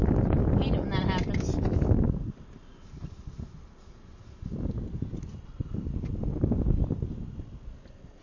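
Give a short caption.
Rumbling handling noise as a camera is moved about and its microphone rubbed, in four bursts separated by quieter stretches.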